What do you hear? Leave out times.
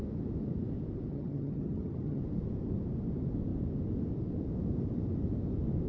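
Ocean surf breaking on a sandy beach, heard as a steady deep rumble with little rise and fall.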